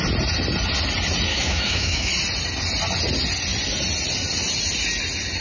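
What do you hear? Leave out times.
Freight cars (boxcars, tank cars and autoracks) rolling past on the rails: a steady low rumble of wheels on track that slowly fades.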